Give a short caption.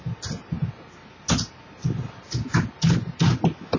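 Typing on a computer keyboard: about twenty key clicks at an uneven pace.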